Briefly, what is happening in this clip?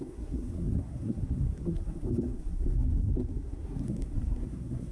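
Muffled, low rumbling wash of moving water picked up by a camera held underwater, swelling and fading irregularly, with a few short knocks and swirls from the swimmer's movement.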